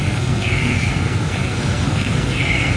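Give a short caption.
Outdoor ambience.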